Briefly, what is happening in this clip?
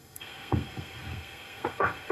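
Light knocks and clinks from a glass bottle, a paint brush and the coin bank's parts being handled and set down on a work table, in two short clusters.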